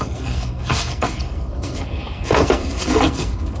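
Hands scraping and scooping wet vegetable pulp out of a clear plastic juicer pulp container, with scattered plastic knocks and clunks; the sharpest knocks come a little past halfway and just before the end.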